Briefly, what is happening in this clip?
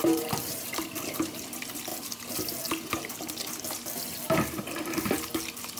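Kitchen tap running into a plastic bowl in a stainless steel sink while raw pork belly is rinsed and rubbed by hand, with scattered knocks and splashes.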